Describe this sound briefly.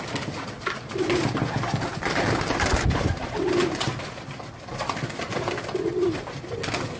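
Several domestic pigeons cooing.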